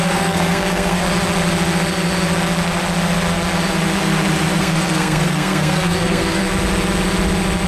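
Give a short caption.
Quadcopter's electric motors and propellers droning steadily, heard from the camera on board as it hovers.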